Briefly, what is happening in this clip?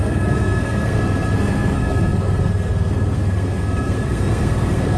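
Tour helicopter in flight, heard from inside the cabin: a loud, steady rotor and engine drone with a constant high whine over it.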